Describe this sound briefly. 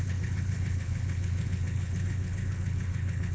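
Built 468 cubic-inch big-block Chevy V8 in a 1968 Chevrolet Chevelle idling steadily through long-tube headers and dual exhaust, with no revving.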